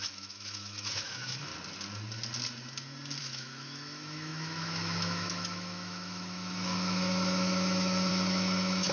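Electric centrifugal juicer running as it grinds fruit: a steady motor whine whose pitch sags under load about a second in, then climbs back and holds higher and louder over the last few seconds.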